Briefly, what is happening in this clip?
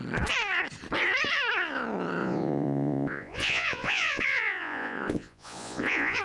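Cats yowling and growling at each other while fighting. There are about seven long, drawn-out calls that slide down in pitch.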